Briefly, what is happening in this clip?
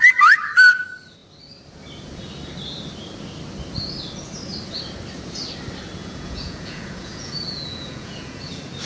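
Many small birds chirping and twittering in short, high-pitched calls throughout.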